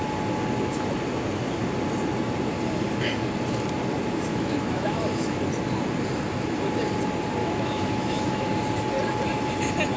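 Cabin noise inside a Boeing 787-8 airliner descending on approach: steady airflow and engine noise with a thin, steady whine running through it.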